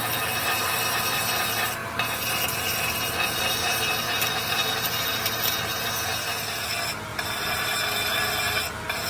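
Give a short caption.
Hand-held abrasive grinding wheel grinding down the damaged, repaired surface of a cast-iron tractor engine block: a steady, harsh grinding rasp.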